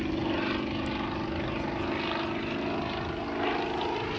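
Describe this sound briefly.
Yakovlev Yak-55M aerobatic plane's M-14P nine-cylinder radial engine and propeller running hard through an aerobatic display.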